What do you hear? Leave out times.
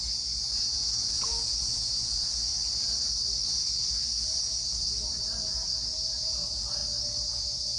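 Outdoor insect chorus: a steady high buzz of crickets or similar insects that carries on throughout.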